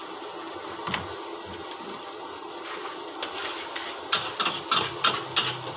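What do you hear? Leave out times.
Fried rice stir-frying in a large wok: a metal spatula scrapes and clanks against the wok in bursts over steady sizzling.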